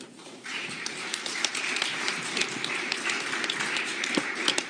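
Audience applauding: a round of clapping that swells about half a second in and dies away near the end.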